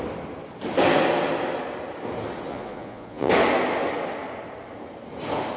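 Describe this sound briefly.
A barefoot karateka performing a sai kata.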